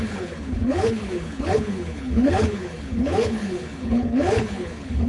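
Supercar engine revved hard while standing still, in repeated quick blips a little more than one a second. The pitch climbs sharply on each and falls back between them.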